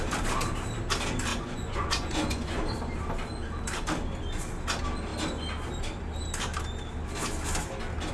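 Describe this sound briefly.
Container crane heard from the operator's cab as a container is lowered into a ship's hold: a steady low hum that swells and eases, with frequent sharp clicks and rattles.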